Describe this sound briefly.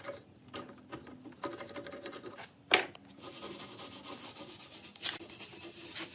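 Hand chisel scraping the rotten, crumbling edge of an old wooden slab in repeated short strokes.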